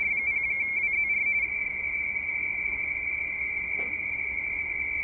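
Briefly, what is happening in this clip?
RTTY radioteletype signal from a transceiver's speaker: a steady two-tone warble around 2 kHz, the data keyed by shifting between two tones 170 Hz apart.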